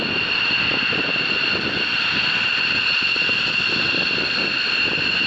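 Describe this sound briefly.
Jet engines of two fighter jets running at low power as they taxi: a steady high-pitched whine over a rumble.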